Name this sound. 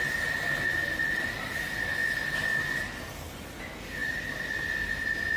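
whine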